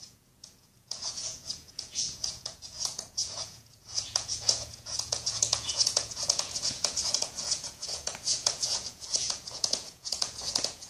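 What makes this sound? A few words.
tortoise footsteps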